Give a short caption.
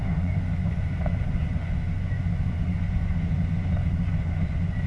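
Diesel train running steadily at speed, heard from inside the driver's cab: a continuous low engine and running hum with faint scattered ticks.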